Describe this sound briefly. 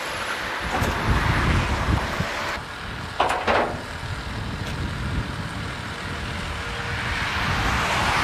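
Road traffic: cars passing one after another, swelling and fading.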